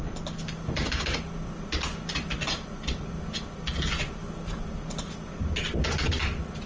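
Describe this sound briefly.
Typing on a computer keyboard: scattered, irregular keystrokes.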